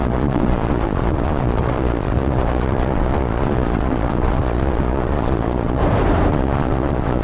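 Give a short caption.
Steady rush of tyre and wind noise from a car driving, deep and even, with no change in level.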